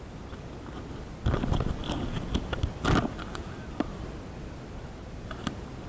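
Steady loud hiss on the camera's microphone, the fault in the recording that the uploader apologises for. Over it come a cluster of loud clicks and knocks about one and a half seconds in, and single knocks near the middle and later, from the camera being handled.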